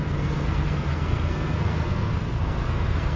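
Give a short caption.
Steady street traffic, with vehicle engines running.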